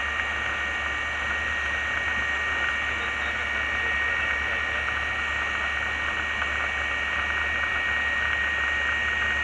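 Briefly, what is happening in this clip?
Diamond DA20 light aircraft's piston engine and propeller running at low taxi power, heard from inside the cabin as a steady drone.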